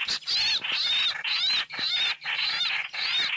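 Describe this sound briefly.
Chao chảo bulbul distress calls: a loud, dense stream of rapid, shrill repeated notes with a few brief breaks, played as a lure for trapping birds.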